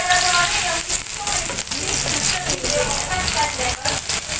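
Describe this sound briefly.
Butter sizzling and crackling as it melts in hot oil in a nonstick frying pan, a steady hiss dotted with many small pops.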